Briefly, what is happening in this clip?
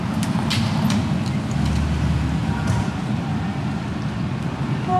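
City street ambience.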